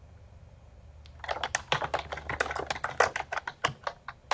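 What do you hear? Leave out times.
Typing on a computer keyboard: three runs of rapid keystrokes with short pauses between them.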